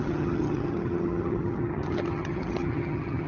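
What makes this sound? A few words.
motorboat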